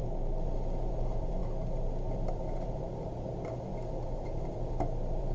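Tarot cards being handled on a table: a few faint clicks and taps, about three spread over several seconds, over a steady low room hum.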